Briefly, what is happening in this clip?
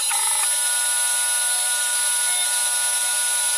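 CNC-converted Optimum BF20L milling machine cutting UHMWPE with a 10 mm four-flute carbide end mill, played back sped up sixfold.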